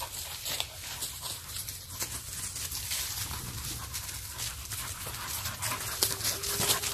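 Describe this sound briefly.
Dogs moving about on dry woodland leaf litter: a continuous crackling rustle of paws and footsteps, with panting.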